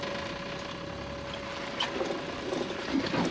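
A boat motor idling with a steady hum. A few short knocks and clatters come about halfway through and near the end, as a lobster pot is handled at the boat's side.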